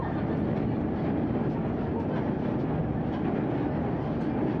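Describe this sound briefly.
A JR West Series 115 electric train running along the track, heard from inside a passenger car: a steady rumble of wheels on rail.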